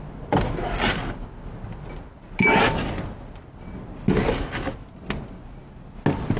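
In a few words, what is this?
soil scoop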